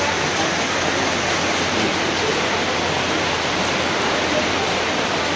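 Strong rain falling steadily, an even hiss with no break.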